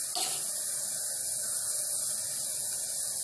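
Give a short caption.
Steel spoon scooping loose rice-flour puttu mixture into a steel puttu mould, with a few sharp clinks of the spoon against the metal over a faint steady hiss.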